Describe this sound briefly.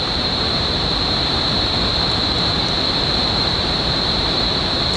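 Steady rushing outdoor noise with a continuous high-pitched whine held on top.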